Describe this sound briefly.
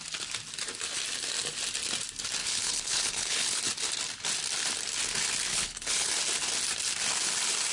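Plastic piping bag crinkling as it is handled.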